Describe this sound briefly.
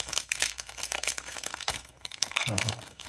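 Foil wrapper of a Pokémon Battle Styles booster pack being torn open.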